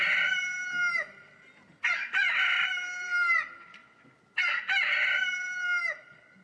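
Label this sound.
rooster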